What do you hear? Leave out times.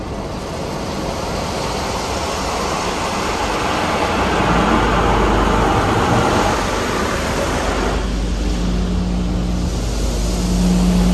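PDQ Tandem Surfline automatic car wash running.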